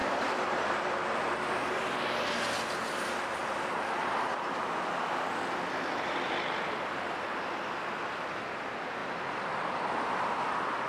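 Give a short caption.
Busy highway traffic: trucks and cars passing one after another, the noise swelling as each goes by and easing between them.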